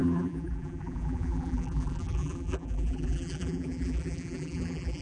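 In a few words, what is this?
car engine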